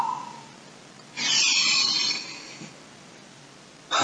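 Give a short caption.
A man breathing slowly and audibly in a belly-breathing drill.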